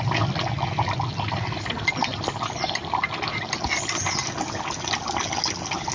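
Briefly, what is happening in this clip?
Sesame chicken curry bubbling in a metal kadai.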